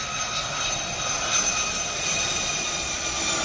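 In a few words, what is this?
jet airliner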